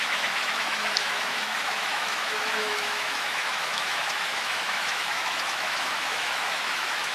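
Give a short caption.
Steady rain falling in woodland: an even hiss, with now and then a single drop ticking close by.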